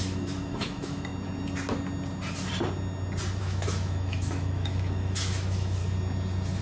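Plastic spoon and fingers knocking and scraping against a ceramic bowl as a toddler feeds herself, in scattered soft clicks with two sharper knocks around one and a half and two and a half seconds in, over a steady low hum.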